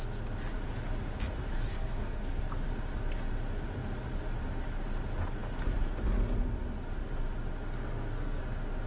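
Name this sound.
truck engine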